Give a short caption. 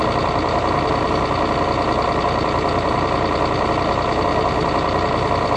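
A Detroit Diesel Series 60 engine running steadily, heard from the rear seats of an MCI D4000 coach.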